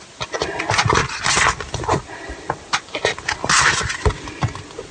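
Sheets of stickers being handled and leafed through: scattered paper rustles and light taps, with a few louder brief swishes.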